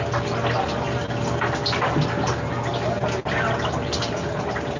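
Gas stove burner burning steadily under a frying pan, with a constant low hum and a few faint clicks about two seconds in.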